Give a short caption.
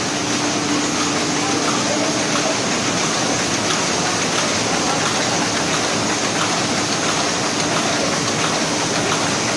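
An offset printing press fitted with an anilox coating unit and a UV curing conveyor dryer, running steadily: a continuous mechanical drone with a constant low hum and a high hiss.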